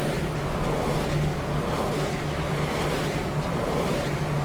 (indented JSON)
{
  "title": "觀音海水浴場, Guanyin Dist., Taoyuan City - Wind power tower",
  "date": "2017-01-04 08:58:00",
  "description": "Wind power tower, In the wind power tower below\nZoom H2n MS+XY",
  "latitude": "25.05",
  "longitude": "121.08",
  "altitude": "7",
  "timezone": "GMT+1"
}